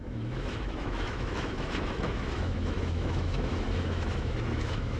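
Motorcycle engine running steadily while riding, a low even engine note with rushing noise over it.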